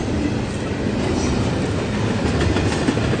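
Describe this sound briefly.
Double-stack intermodal container train rolling past close by: a steady heavy rumble of steel wheels on rail.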